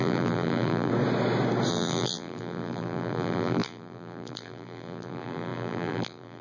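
Carbonated soda being poured from a plastic bottle into a small cup and fizzing. A steady pour gives way to two shorter pours that grow louder as the cup fills, and each one breaks off sharply.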